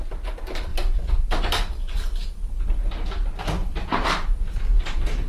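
A door being opened by its lever handle, then clicks and knocks from footsteps and the handheld camera being moved, over a steady low rumble.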